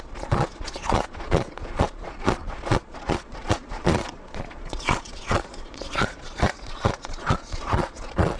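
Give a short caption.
Ice being bitten and crunched between the teeth, close to a clip-on microphone.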